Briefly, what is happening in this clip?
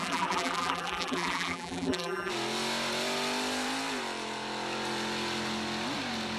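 Modified Bricklin sports car doing a burnout: the engine runs at high revs while the rear tyres spin and squeal.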